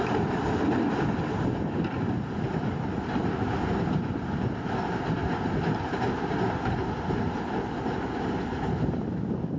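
TU2 narrow-gauge diesel locomotive running as it slowly moves off with a string of flat wagons, its V12 diesel engine making a steady drone that gets slightly fainter near the end.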